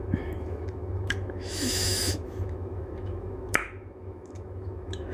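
A man sharply sucking in air with a hiss through his teeth, about one and a half seconds in and again near the end, with a few sharp mouth clicks between. It is a reaction to the sour, chilli-hot panipuri water.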